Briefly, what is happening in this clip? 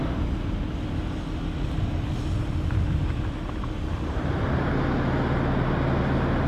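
Heavy diesel machinery running steadily.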